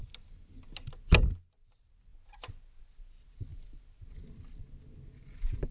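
Knocks and scrapes against a wooden garden fence or gate as someone pushes through it, with one loud thump about a second in and a low rumble of movement on the camera.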